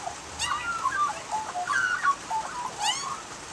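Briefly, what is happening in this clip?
Australian magpies singing.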